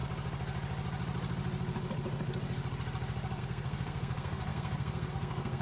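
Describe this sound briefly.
A boat's engine running steadily with a deep, even, rapid throb.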